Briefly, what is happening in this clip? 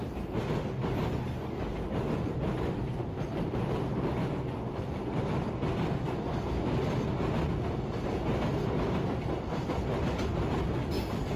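A long JR Freight container train's flat wagons rolling across a railway bridge: a continuous heavy rumble with the wheels clacking rapidly and repeatedly over the rail joints.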